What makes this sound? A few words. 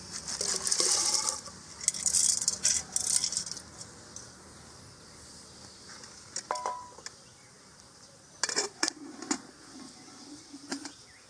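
pressure cooker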